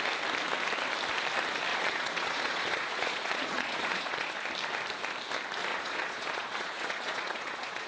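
Audience applauding: many hands clapping together, slowly dying down near the end.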